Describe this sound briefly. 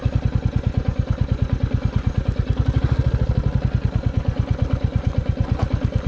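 Royal Enfield Classic 350 Reborn's single-cylinder engine running at low, steady revs with an even beat, as the bike is ridden slowly over a rough dirt track.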